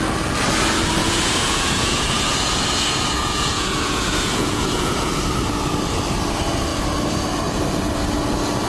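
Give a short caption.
Boeing 747 jet engines running as the airliner taxis and turns at the runway end: a steady rushing noise with a high whine.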